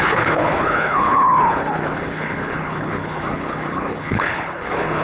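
Fireworks going off: a sharp bang just after the start, a smaller one half a second later, and another loud bang about four seconds in.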